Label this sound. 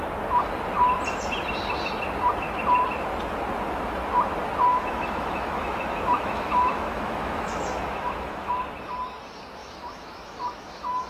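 owl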